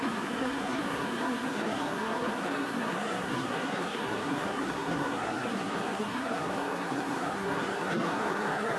Via del Commercio, 36
Entrance of Ital Gas